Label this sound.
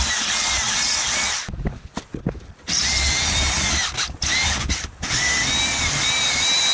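power tool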